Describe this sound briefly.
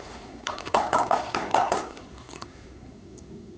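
A small holographic plastic zip purse being unzipped and handled.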